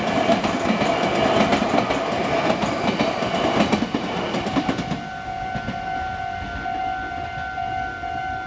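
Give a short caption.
A red Meitetsu electric train passes close by with wheels clattering over the rail joints, its motor whine rising in pitch as it goes. After a brief cut, a Japanese level-crossing alarm rings steadily.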